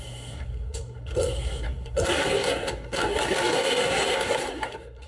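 Electric target carrier motor whining and its trolley rattling along the track as the lane switch is held. It runs in two short spurts, then steadily for about three seconds before stopping near the end.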